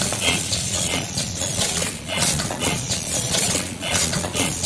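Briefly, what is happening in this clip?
Automatic LED soldering and wire-twisting machine running: a low steady hum under an irregular run of mechanical clicks and clacks from its indexing and clamping mechanism.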